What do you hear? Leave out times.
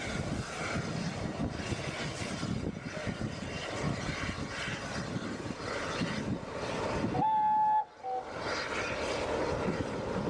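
Steam-hauled train running by, a continuous rush and rumble from the locomotive and its carriages.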